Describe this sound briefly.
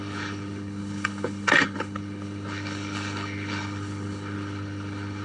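Hot-air rework station running with a steady electrical hum.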